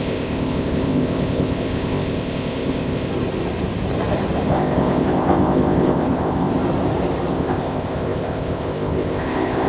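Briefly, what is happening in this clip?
Suburban electric local train running at speed, heard from its open doorway.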